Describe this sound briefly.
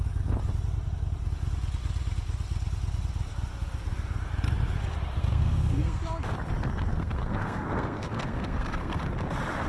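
Harley-Davidson Super Glide V-twin motorcycle engine running at low speed.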